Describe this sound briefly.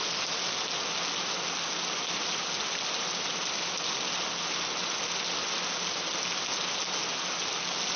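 Steady rain falling, an even hiss flecked with small drop ticks, over a constant low tone.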